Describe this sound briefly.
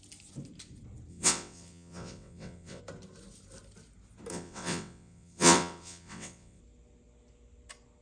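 Scattered clicks, taps and knocks of tools and metal parts being handled while working on an oil-fired boiler's controls, irregular and sparse.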